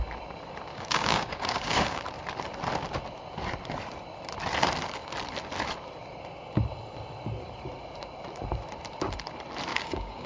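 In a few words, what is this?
handling rustle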